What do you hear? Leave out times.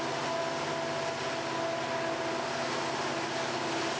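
Canadian National diesel freight locomotives approaching under power: a steady engine drone with a held whine that keeps its pitch, growing slowly louder as they near.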